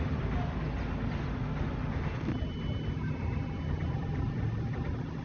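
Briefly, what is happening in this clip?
Wind buffeting the camera microphone, a steady low rumble.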